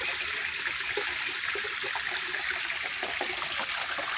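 Shallow water trickling and running down a rocky gully: a steady, even splashing.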